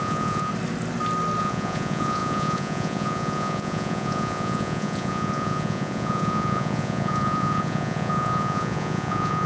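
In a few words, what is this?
backup alarm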